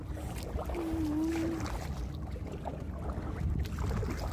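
Kayak paddle strokes dipping and splashing in lake water, over a low rumble of wind on the microphone. A short low hum sounds about a second in.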